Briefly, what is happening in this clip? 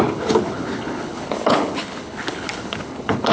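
Plastic pushpin clips and fasteners on the underside of a car bumper being worked with a metal trim tool.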